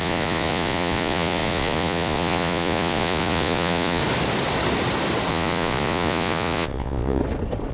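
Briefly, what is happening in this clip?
Steady rush of flowing river water, even and unbroken.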